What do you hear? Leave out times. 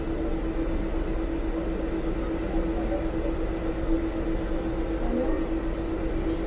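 A TransMilenio articulated bus heard from the driver's cab.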